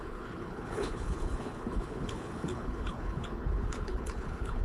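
Light, scattered clicks and ticks of someone eating noodles, a handful spread over several seconds, over a faint steady background.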